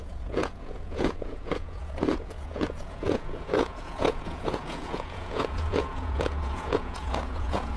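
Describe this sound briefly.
Crushed ice chewed close to the microphone.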